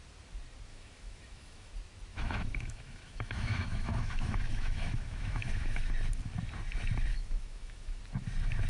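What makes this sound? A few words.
water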